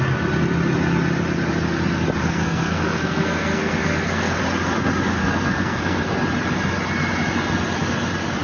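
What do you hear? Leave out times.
Steady road and engine noise of a vehicle travelling along a city road.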